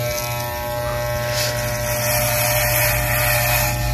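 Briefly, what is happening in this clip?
Corded electric hair clippers with a 1/8-inch (number 1) guard buzzing steadily as they are run over the scalp, cutting short hair. The hiss of the cut swells and eases several times as the strokes go on.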